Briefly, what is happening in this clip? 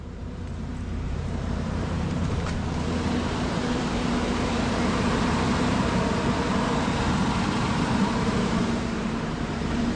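A 2010 Ford E250 van's 4.6-litre V8 catches and runs, first at a fast idle.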